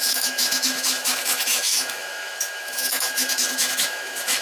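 Kitchen knife sawing through a peel-on lemon on a wooden cutting board, cutting it into rounds: two runs of quick rasping strokes with a short pause between them.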